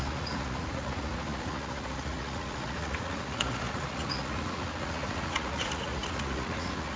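Ceiling fan motor running on its newly wired 2.5 µF run capacitor, a steady low hum with a few faint ticks. It is turning in the right direction, the sign that the capacitor is wired correctly.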